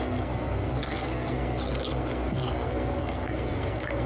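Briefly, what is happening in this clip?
A toddler chewing a mouthful of cucumber close to the microphone: small, scattered wet mouth clicks and smacks.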